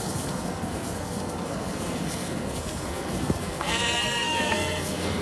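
A Harri sheep bleats once, about four seconds in: a single call lasting about a second, over steady background noise.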